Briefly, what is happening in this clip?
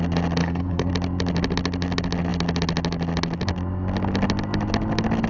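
Engine of a vehicle following a downhill inline skater, running steadily with its pitch rising and falling slowly as it eases off and speeds up, over a rush of wind noise.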